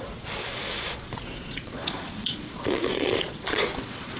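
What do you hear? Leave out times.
Close-up eating sounds: biting into a sauce-covered boiled egg and chewing, with small wet mouth clicks.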